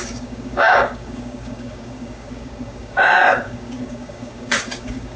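Blue-and-gold macaw making three short vocal sounds, the longest and loudest a little past halfway, with a brief click near the end.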